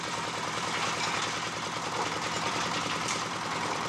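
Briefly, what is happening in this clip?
A portable engine-driven concrete mixer runs steadily with its drum turning. A few brief clatters come as headpans of gravel are tipped into the drum.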